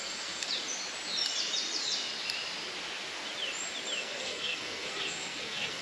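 Small birds singing, with a run of quick falling notes in the middle, over a steady outdoor background hiss.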